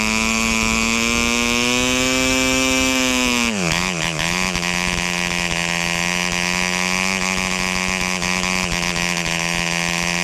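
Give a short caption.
A 1953 E.D. Racer 2.46cc MKII model diesel, a two-stroke, runs at high speed swinging a large vintage propeller, set rich and not yet leaned out.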